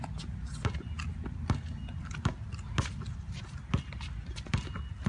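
Basketball dribbled on an outdoor hard court: about seven sharp bounces, a little under a second apart.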